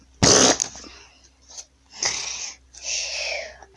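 A loud brief rustle of a hand brushing over the phone's microphone, then two breathy in-and-out breaths made by mouth, a person mimicking sleep.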